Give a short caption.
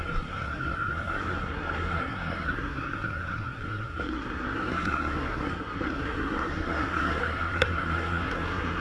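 Off-road motorcycle engine running under way on a dirt trail, its pitch stepping up and down with throttle and gear changes, heard from a helmet-mounted camera. A few sharp knocks stand out.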